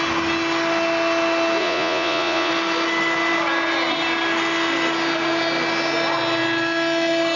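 Wood CNC router running, giving off a loud, steady whine that holds one pitch throughout.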